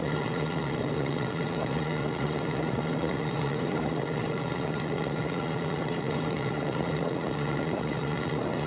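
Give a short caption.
Fishing boat's engine running steadily under way: a loud, even drone with a strong low hum.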